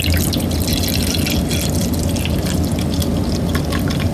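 Mixed baby formula pouring in a thin stream from a mixer pitcher's spout into a cup: a faint, irregular trickling patter.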